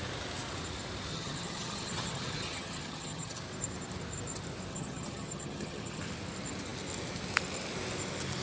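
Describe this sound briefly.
Road traffic.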